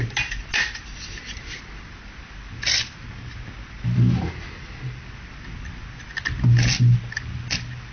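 Aerosol can of WD-40 penetrating oil sprayed through its straw onto rusted rifle buttplate screws to free them: two short hisses, about 2.5 s in and about 6.5 s in. Clicks of the can being picked up at the start and a dull knock of handling about 3.5 s in.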